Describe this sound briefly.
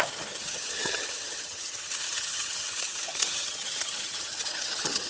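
Sausages sizzling on a grill net over a wood fire.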